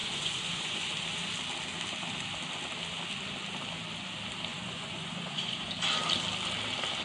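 Potato bondas in gram-flour batter deep-frying in hot oil in a kadai: a steady sizzle and bubbling of the oil. It gets a little louder about six seconds in, as another batter-coated ball is lowered into the oil.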